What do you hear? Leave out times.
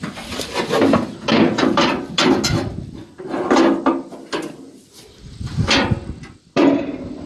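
Metal tipping-table calf squeeze clanking and banging as a calf is caught in it and tipped, a string of sharp knocks with short ringing.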